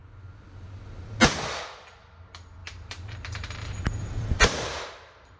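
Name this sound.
gunshot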